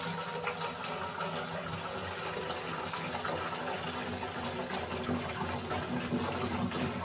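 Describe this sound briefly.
Water poured steadily from a large plastic bottle through a funnel into the tank of a garden pump sprayer, filling it.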